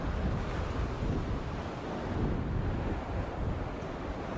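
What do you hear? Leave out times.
Ocean surf washing against a rock ledge, with heavy wind rumbling on the microphone.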